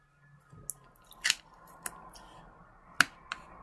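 Fingers tying the knot in the neck of an inflated 260Q latex modelling balloon: a handful of sharp latex clicks over light rubbing, starting about a second in.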